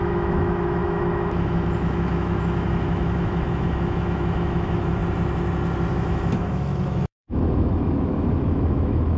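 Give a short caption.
Diesel tractor engine running steadily, heard from the operator's seat while pulling a rotary hay tedder.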